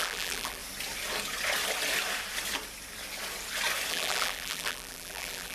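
Tap water pouring into a pot already full of water, splashing, while a bunch of parsley is dunked and swished up and down in it to wash out the dirt; the splashing swells and eases repeatedly.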